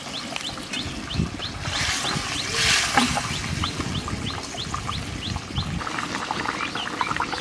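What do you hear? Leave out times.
Koi fish curry bubbling and sizzling in oil in a metal karahi, with a spatula stirring through it.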